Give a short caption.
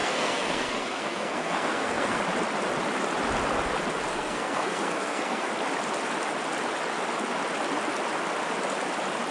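Small, shallow mountain creek running over a rocky bed: a steady rush of flowing water through riffles.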